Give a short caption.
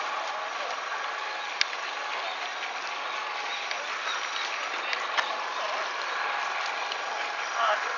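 Outdoor crowd ambience: indistinct voices of people talking in the background over a steady hum, with a couple of short sharp clicks.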